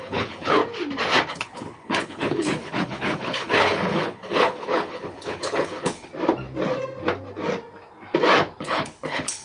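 Thick pigeon droppings being scraped off the floor of a pigeon loft, in many quick scraping strokes of uneven pace.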